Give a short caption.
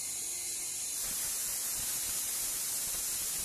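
Compressed air hissing steadily from an air hose.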